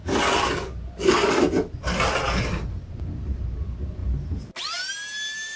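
A pencil scratching three short marking strokes on a pine board. About four and a half seconds in, a trim router's motor spins up in a quickly rising whine and holds a steady high whine.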